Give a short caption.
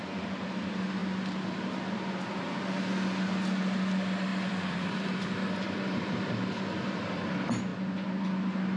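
A machine running steadily.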